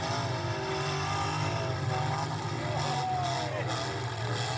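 Demolition derby cars' engines running and revving, several at once, their pitch rising and falling over a steady low drone.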